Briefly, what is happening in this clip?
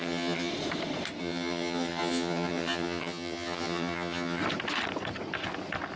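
Scattered clicks and knocks as a sailboat's teak-covered deck locker hatch is unlatched and lifted open.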